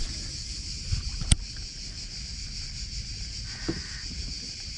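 A steady high-pitched insect chorus over low wind rumble, with one sharp click about one and a half seconds in.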